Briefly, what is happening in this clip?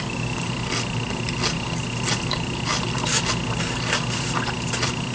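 A person chewing salad with the mouth closed.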